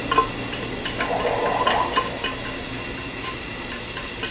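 Metal spoon scraping and tapping inside an open tuna can, a run of light, irregular clicks.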